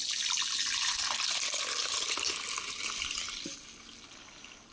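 Lukewarm milk mixed with yogurt starter poured from a pot into a glass bowl: a steady splashing stream that thins and trails off after about three seconds.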